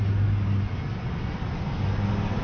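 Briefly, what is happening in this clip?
A lowered Chevrolet pickup's engine running as it drives past.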